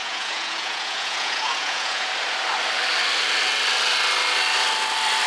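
Engines of a line of cars and pickup trucks running at low speed, a steady mix of motor noise that grows a little louder.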